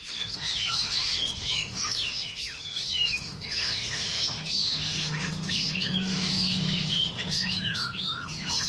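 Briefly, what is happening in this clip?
Captive black-collared starlings calling over and over in a near-continuous stream.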